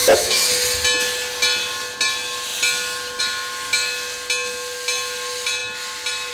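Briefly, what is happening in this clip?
Steam locomotive: a loud hiss of steam.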